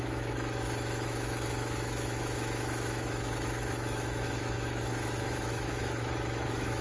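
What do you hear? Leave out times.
Petrol pressure-washer engine running steadily under load while high-pressure water is jetted over the roof tiles.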